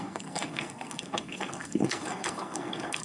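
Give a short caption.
Close-miked eating of fried chicken legs: chewing and biting through the crisp breading and meat, heard as many irregular sharp crackles and clicks.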